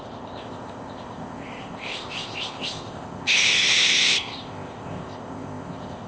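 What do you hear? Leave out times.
Azure-winged magpies calling.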